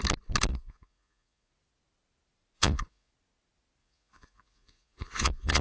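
Shots from a CZ .22LR rifle: three sharp, loud reports, near the start, about two and a half seconds in and about five seconds in. The first and last each come as a double crack about half a second apart.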